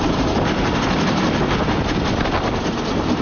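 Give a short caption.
Go-kart running on the track, heard from an onboard camera: a steady, dense rush of engine and wind noise.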